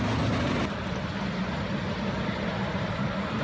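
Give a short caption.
Road traffic passing on a city road.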